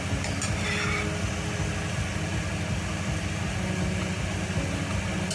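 A steady low hum, with light scrapes and clinks of a spatula against a frying pan as a fried egg is slid onto a plate, and a short clatter of cookware near the end.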